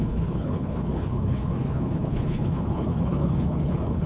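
MAN NG 313 articulated city bus running steadily: constant diesel engine and drivetrain noise, low-pitched and even.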